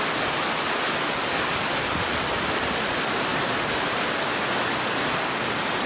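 Gentle surf: small waves washing in over shallow water on a sandy shore, a steady, even wash.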